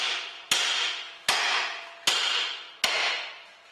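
Hammer blows on a ball joint splitter wedged against a car's front suspension ball joint: five blows about three-quarters of a second apart, each ringing out after the strike. The ball joint is stuck and does not let go under these blows.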